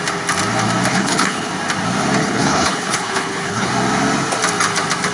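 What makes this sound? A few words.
engine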